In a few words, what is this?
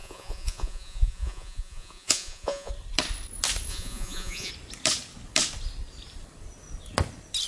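knocks and water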